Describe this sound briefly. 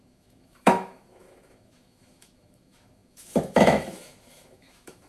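Spatula knocking against the stainless-steel cake frame while cream is spread.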